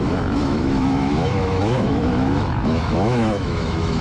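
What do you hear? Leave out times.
Dirt bike engine heard on board, revving up and falling back again and again as the bike is ridden hard around a sandy motocross track, with engine pitch rising through each gear and dropping off into turns.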